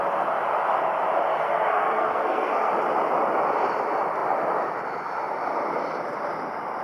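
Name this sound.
jet engine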